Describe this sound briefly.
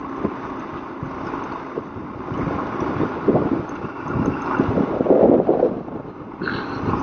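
Suzuki DR-Z400 single-cylinder dual-sport motorcycle riding slowly over a rocky dirt track: the engine runs under wind noise on the microphone.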